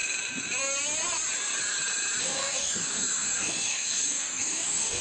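Traxxas Revo nitro RC monster truck engine running at high pitch, revving up and falling back several times as the truck drives.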